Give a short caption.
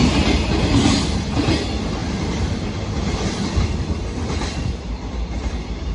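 Container freight train passing through a station. The sound builds as the locomotive approaches.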